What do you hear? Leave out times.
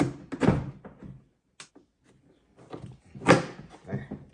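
Hard plastic knocks and clunks, several in a row, as the old glove box is pried and popped out of a Polaris Ranger's plastic dash.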